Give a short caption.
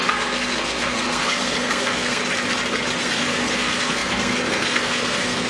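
Cooling water returning from an impurity separator, pouring in a stream onto the surface of a cooling-water tank: a steady splashing rush, with a low steady hum underneath.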